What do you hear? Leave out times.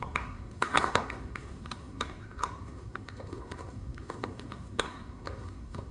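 Hands handling a green plastic egg-shaped container.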